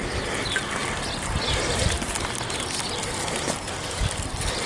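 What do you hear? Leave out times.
Birds chirping and calling repeatedly over a steady outdoor hiss, with a few low thumps now and then.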